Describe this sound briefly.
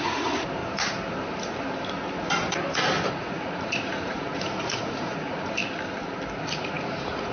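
Eggs cracked one after another against the rim of a small glass bowl: separate sharp taps and cracks of shell.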